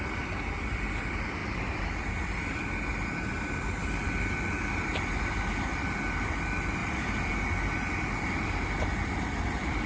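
TransPennine Express Class 802 bi-mode train running on its underfloor diesel engines as it moves off slowly: a steady low rumble with a faint, even whine over it.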